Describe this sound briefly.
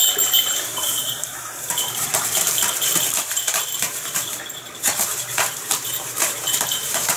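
House cats romping.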